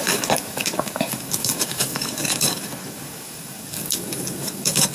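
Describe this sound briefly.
Metal ruler clicking and tapping against card and a cutting mat as card is folded over its edge, with soft card rustling between. The clicks come singly and in pairs.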